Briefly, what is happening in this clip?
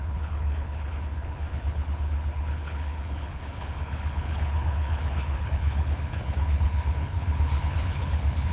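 CFR class 65 diesel-electric locomotive hauling a passenger train past, its engine rumbling steadily with wheel noise on the rails.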